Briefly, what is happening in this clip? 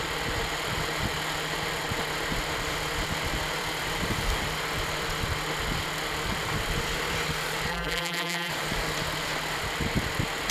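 Small electric fan heater running on high heat, its fan motor freshly oiled after seizing.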